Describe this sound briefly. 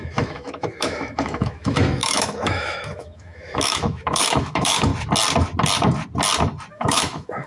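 Socket ratchet wrench clicking in fast bursts as it is swung back and forth, running out a suspension bolt on the car's rear axle, with short pauses between the runs of strokes.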